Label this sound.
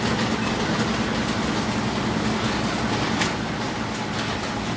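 bread slicer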